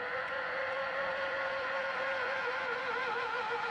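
Zipline trolley's pulley wheels whining along the steel cable as a rider comes down the line. The whine holds steady, then wavers and drops in pitch near the end as the trolley slows toward the platform.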